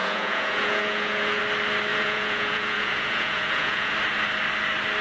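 Extra-large trimming circular saw (Zuputz-Kreissäge) running as an oversized log is fed past it to trim its sides down, a steady mechanical whine over a wide rush of noise. It cuts off suddenly near the end.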